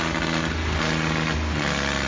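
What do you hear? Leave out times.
Diesel tractor engine running hard under load in a tug-of-war pull.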